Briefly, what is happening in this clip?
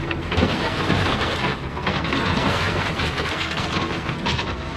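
Excavator's car-dismantling grapple crunching and tearing into a scrapped car's body: dense metal crunching and clattering with repeated knocks, over the steady rumble of heavy machinery.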